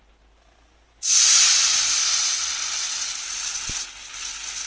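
Soldering-iron tip of a Parkside PLSD 48 A1 station, set to 350 °C, dipped into water: a sudden loud hissing sizzle of boiling water and steam starting about a second in, easing off gradually and dropping lower about four seconds in as the tip cools.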